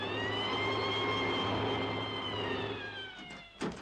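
Ambulance siren holding one steady wail, then sliding slowly down in pitch as the ambulance pulls up and stops, over the low hum of its engine, which cuts out about three and a half seconds in. A single sharp clunk comes just before the end.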